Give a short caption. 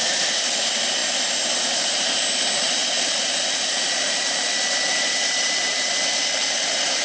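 Small gas turbine of a radio-controlled model helicopter running on the ground as the rotor spools up. It gives a loud, steady jet-like rush with high whines that creep upward in pitch.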